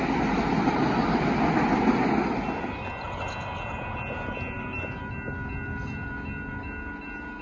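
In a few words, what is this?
train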